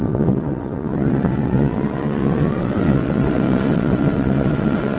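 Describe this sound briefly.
Electric motor and propeller of a Bix3 foam RC trainer plane whining over steady wind rush, as picked up by the plane's onboard camera.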